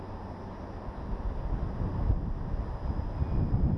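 Wind on the camera microphone: an uneven low rumble that rises and falls, over the general outdoor hum of the city.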